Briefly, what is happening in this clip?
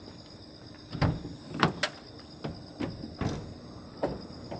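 Insects chirping steadily in a high, pulsing drone, with a run of irregular knocks and thuds.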